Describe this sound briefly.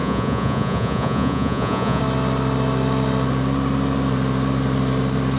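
Bobcat 324 mini excavator's diesel engine running steadily at constant speed as the arm and bucket dig.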